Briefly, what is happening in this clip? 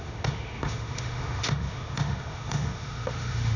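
Butcher's cleaver chopping goat meat on a wooden chopping block.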